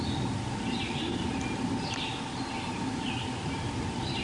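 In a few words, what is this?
bird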